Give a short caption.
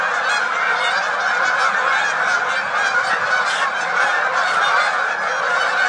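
A large flock of geese honking as it flies overhead, many calls overlapping into a steady, continuous chorus.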